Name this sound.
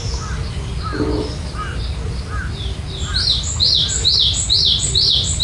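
bird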